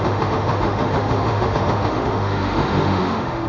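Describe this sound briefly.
Rajdoot two-stroke motorcycle engine, just kick-started, running with a steady, rapid idle beat.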